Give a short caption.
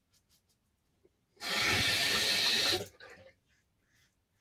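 Mühle Rocca safety razor scraping through lathered stubble in quick short strokes.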